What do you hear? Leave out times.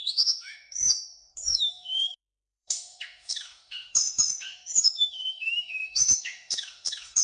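Male snowy-browed flycatcher (sulingan gunung) singing a fast, varied, nearly unbroken run of high, thin whistled phrases.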